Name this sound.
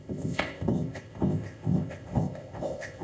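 scissors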